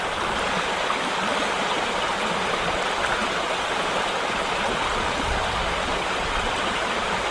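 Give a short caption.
Shallow, rocky stream flowing steadily.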